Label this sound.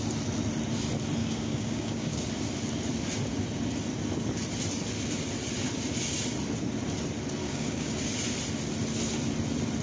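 machinery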